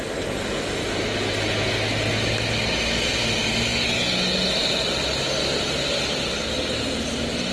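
Road traffic on a wet street: vehicles passing with tyres hissing on the wet tarmac over a low engine hum, the hiss swelling midway as a vehicle goes by and easing off again.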